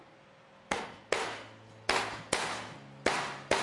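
Palm striking the flat of a chef's knife blade to crush a piece of ginger on a wooden cutting board. There are six sharp knocks in three quick pairs, starting a little under a second in.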